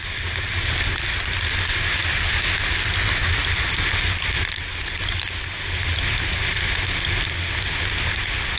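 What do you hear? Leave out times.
Rain and road spray crackling on the camera, over a steady low rumble of wind and tyres from a scooter riding on a wet road.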